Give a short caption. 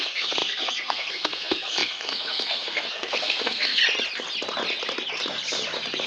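A crowded flock of young chickens cheeping and peeping continuously, many overlapping high calls at a steady level.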